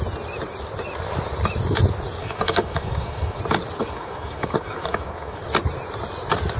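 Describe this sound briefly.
Wind rumbling on the microphone.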